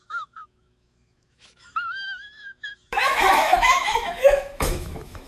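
Two short, high, wavering cries separated by a gap of near silence, then loud laughter from about three seconds in.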